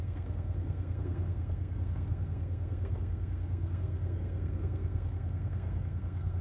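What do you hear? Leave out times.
Steady drone of an EMD G12 diesel-electric locomotive's 12-cylinder, two-stroke EMD 567 engine, heard from inside the cab while the train is moving along the line.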